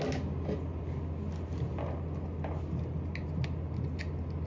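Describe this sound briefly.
Small clicks, taps and knocks of plastic and metal parts as a hedge trimmer's brushless motor assembly is handled and turned over by hand.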